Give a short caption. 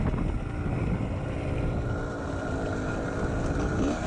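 A 2002 Yamaha YZ85's single-cylinder two-stroke engine running, its pitch rising and falling with the throttle.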